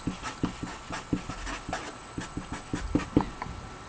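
Black felt-tip marker writing capital letters on paper: faint, quick, irregular scratching strokes.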